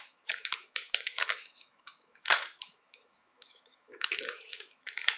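Hockey trading cards and their pack being handled on a table: a quick run of sharp clicks and snaps, then two louder snaps, about two and a half and five seconds in.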